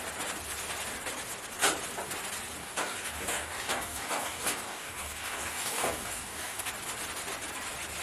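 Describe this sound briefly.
Loose plastic gloves crinkling and rustling as hands hold and work on a chicken's head, making irregular sharp crackles.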